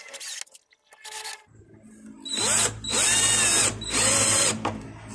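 Cordless drill/driver driving the mounting screws that fasten a woofer's frame into a speaker box: three short runs of the motor starting about two and a half seconds in, the middle one the longest, each speeding up and winding down.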